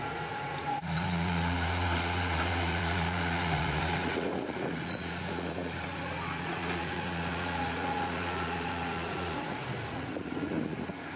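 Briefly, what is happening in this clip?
CAT 320D excavator's diesel engine and a dump truck's diesel engine running under load as the excavator digs and swings, with the engine note stepping up and down several times.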